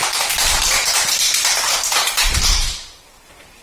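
A few people clapping: a quick, irregular run of sharp claps that dies away about three seconds in, with a low thump near the end.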